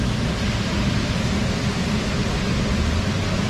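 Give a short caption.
Chicken pieces deep-frying in a large wok of bubbling oil: a loud, steady sizzle.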